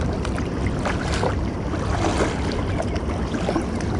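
Wind buffeting the microphone, a steady low rumble, with small waves lapping against the rocky shoreline in faint scattered splashes.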